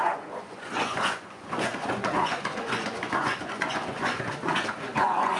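Fox terrier scrabbling with its claws at a leather sofa cushion, with its own growls and grunts mixed into a steady run of rasping scratches.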